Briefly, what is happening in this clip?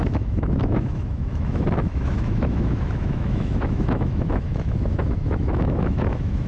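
Wind buffeting a GoPro's microphone on a mountain bike descending a dirt trail, a steady low rumble with frequent short clatters from the bike and tyres over the bumps.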